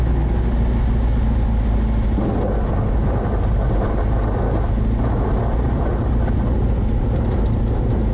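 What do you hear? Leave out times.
Light aircraft's propeller engine running steadily at low power on final approach.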